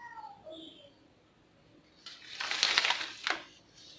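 Thin thermal receipt paper rustling loudly for about a second as the printed receipt is handled and laid down. Before it, in the first second, there is a faint call that slides down in pitch.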